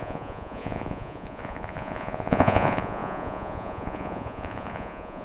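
Aerial fireworks bursting in rapid volleys of bangs and crackles, with the loudest dense cluster about two seconds in.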